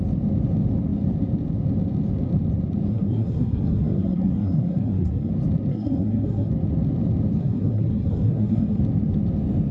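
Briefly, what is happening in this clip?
Steady in-cabin noise of an Airbus A321-200 in its climb after takeoff: a constant low roar of the engines and rushing air.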